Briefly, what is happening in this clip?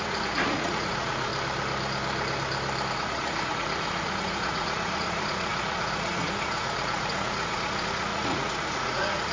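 Tractor engine idling steadily.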